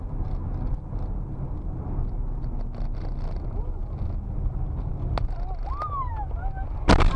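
Steady road and engine rumble inside a moving car's cabin, then a sudden loud crash about six and a half seconds in as cars collide just ahead.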